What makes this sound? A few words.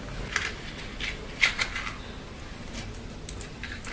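kindling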